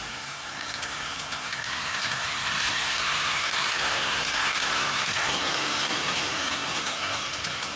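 N gauge model train running past on the track: a steady rushing of wheels and motor that grows to its loudest around the middle and eases off as it moves away, with light clicking from the track.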